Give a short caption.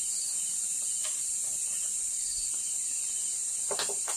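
Night insect chorus: a steady high-pitched trill of crickets.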